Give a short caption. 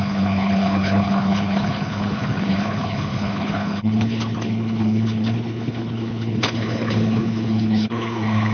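Diesel engine of a JCB backhoe loader running steadily while it digs and loads earth.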